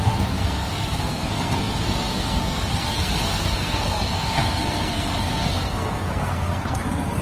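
Automatic gantry car wash machine running: a steady mechanical hum with a hiss over it, the hiss dropping away about six seconds in.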